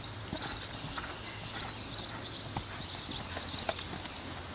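Horse trotting on sand arena footing: soft, irregular hoofbeats with faint, high, jingling ticks in quick clusters.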